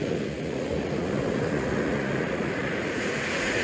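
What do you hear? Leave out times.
Wind buffeting the camera's microphone.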